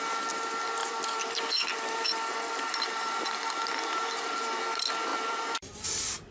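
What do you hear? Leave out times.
Garden hose water spraying and splashing over aluminium generator engine casings as they are rinsed, with scattered clicks. This cuts off suddenly and gives way to an aerosol spray-paint can hissing in short bursts over the engine block, three of them loud and close together later on.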